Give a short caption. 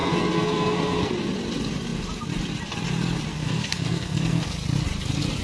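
Overloaded Mitsubishi Fuso truck's engine revving up and down as it labours through slippery mud.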